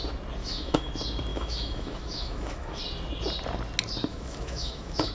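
A high, short chirp repeating about twice a second, with a few sharp clicks of fingers against a steel plate as rice is mixed by hand.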